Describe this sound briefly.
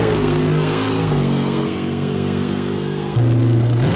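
Mud drag trucks' engines revving hard at full throttle as the trucks race through a mud pit. It comes as a run of separate passes that cut one into the next, the engine pitch climbing and falling within each.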